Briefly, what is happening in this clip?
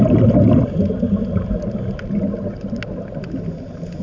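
Underwater sound from a GoPro housing.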